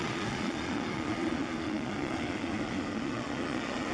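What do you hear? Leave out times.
Boeing 777 jet engines running steadily at low taxi power as the airliner rolls past at close range.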